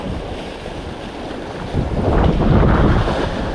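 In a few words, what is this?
wind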